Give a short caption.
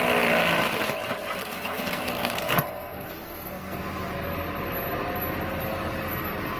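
Excavator-mounted Seppi MIDI-KASTOR hyd hydraulic stump grinder cutting into a tree stump, over the steady running of the excavator's diesel engine.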